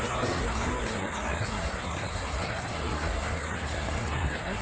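Steady rushing noise of rain and floodwater.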